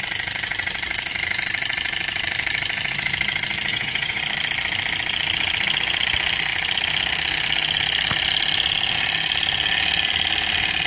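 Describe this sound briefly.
Small Stirling engine running at a fast, steady rhythm while driving its phone-charging generator.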